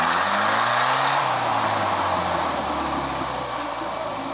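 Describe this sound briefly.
Off-road trial 4x4's engine revving hard in surges as it climbs a rocky slope.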